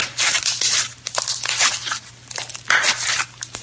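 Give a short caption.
Pink grainy-textured slime being squeezed, folded and pulled apart by hand, giving a dense run of crackling and tearing pops.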